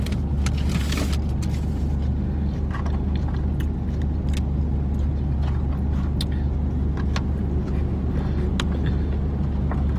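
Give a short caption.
Steady low hum of a car idling, heard from inside the cabin, with occasional light clicks and scrapes of fingers picking food from a foil takeout pan.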